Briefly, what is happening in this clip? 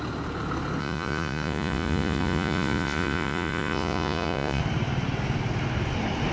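Large bus engines running as buses manoeuvre and pull away, the sound changing abruptly several times as one bus gives way to another.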